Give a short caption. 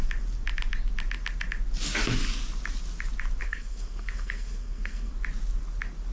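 iPhone on-screen keyboard clicks.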